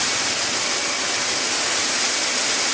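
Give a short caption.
C-17 Globemaster III flight-deck noise during landing: a steady rush of engine and airflow noise with faint steady tones.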